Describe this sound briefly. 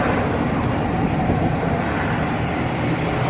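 A light helicopter flying overhead.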